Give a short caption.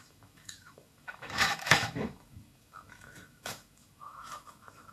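A person biting and chewing crisp Lotus Biscoff caramelised biscuits, a run of short dry crunches.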